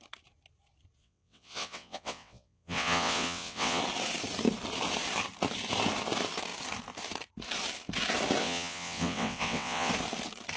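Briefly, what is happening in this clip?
Plastic bags crinkling and small tumbled stones clinking as hands rummage through a plastic-lined bin of crystals, in short scattered rustles.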